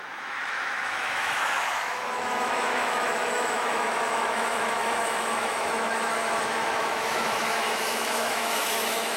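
Train cars rolling past, quieter at first. About one and a half seconds in, the sound turns into the louder steady drone of Southern Pacific diesel-electric locomotives passing close by, with a high engine whine over the rolling noise.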